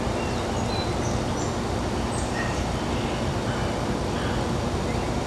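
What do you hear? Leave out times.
Steady outdoor background hiss with a few faint, short bird chirps now and then.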